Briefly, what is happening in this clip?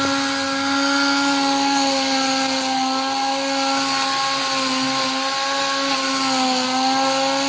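Electric hand angle grinder converted into a grass cutter with a rubber-strip blade, running continuously with a steady whine.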